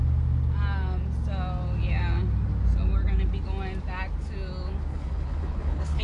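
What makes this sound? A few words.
car interior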